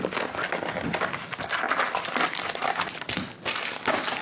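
Crinkling and crackling of plastic wrap and foil trading-card pack wrappers being handled as a box of Panini Crown Royale football card packs is opened and a pack is pulled out, with irregular rustles and sharp clicks.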